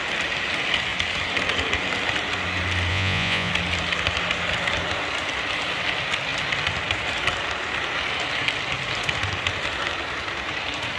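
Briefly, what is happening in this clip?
H0-scale model train running past on model track: a steady rolling rattle of the locomotive and coaches' wheels, with a quick run of small clicks as they cross rail joints and points.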